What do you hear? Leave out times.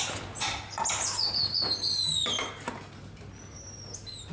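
Emperor tamarins giving high, thin whistled calls.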